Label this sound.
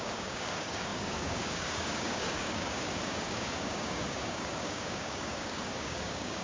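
surf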